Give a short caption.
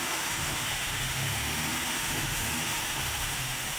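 Armstrong Siddeley Sapphire 346 straight-six engine running steadily on a test stand.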